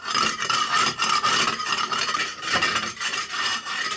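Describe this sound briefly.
Hand trowels scraping and tapping against a brick wall, working mortar into the joints, in quick irregular strokes with two short pauses.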